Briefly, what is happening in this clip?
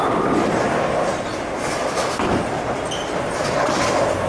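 Bowling alley ambience: a hubbub of background voices with scattered thuds and clatter of balls and pins from the lanes.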